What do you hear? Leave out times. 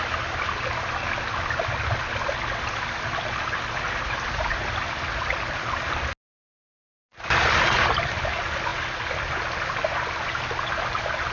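Small garden waterfall, water running and trickling steadily over stacked stones.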